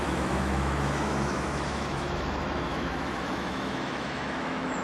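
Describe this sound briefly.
Articulated tram rounding a turning loop at low speed: a steady running rumble with a low motor hum.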